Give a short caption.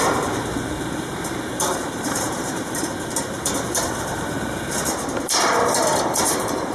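Fencing wire clicking and scraping as the cut tails of a figure-8 knot are wrapped tight around the line wire with a hand tool.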